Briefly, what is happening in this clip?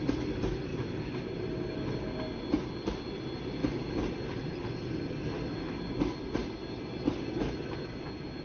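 Passenger coaches rolling past on the track: a steady rumble of wheels on rails, broken by irregular sharp clacks over rail joints, with a few faint, brief wheel squeals.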